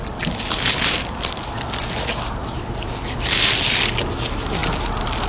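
Footsteps and rustling with scattered soft clicks, and two short hissing rustles, the second and louder one about three seconds in.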